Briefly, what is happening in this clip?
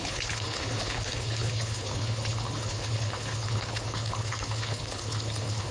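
Battered vegetable fritters deep-frying in hot oil in a wok: a steady sizzle with dense crackling. A steady low hum runs underneath.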